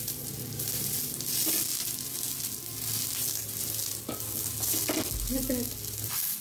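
Oil sizzling and crackling on a hot, lightly oiled dosa tawa as a ball of wheat-flour roti dough is pressed flat onto it by hand.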